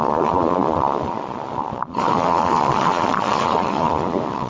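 Rushing whitewater of a river rapid, a steady wash of water noise. It cuts out for a moment about two seconds in.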